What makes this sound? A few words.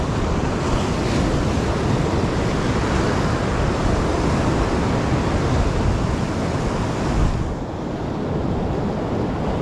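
ocean waves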